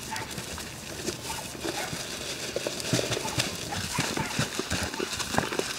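Sheep eating grain from a plastic tub: faint, irregular crunching and knocks as their muzzles push through the feed and bump the tub, coming more often after about three seconds.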